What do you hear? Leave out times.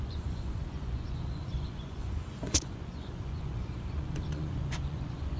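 Outdoor background noise: a steady low rumble and hum.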